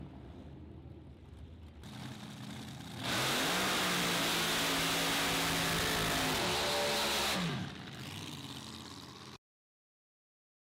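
Drag racing car doing a burnout. The engine runs at lower revs, then climbs about two seconds in and is held very loud at high revs for about four seconds before the revs fall away. The sound cuts off abruptly near the end.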